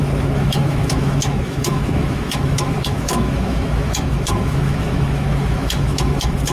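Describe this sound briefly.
Steady low machine hum, with scattered sharp metallic clicks from a tubing cutter worked back and forth part-way round a copper refrigerant line.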